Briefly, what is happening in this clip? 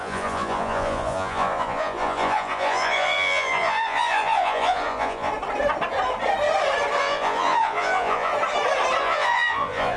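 A large flock of Brown Leghorn chickens clucking and cackling together in a continuous dense chorus, with roosters crowing now and then over it.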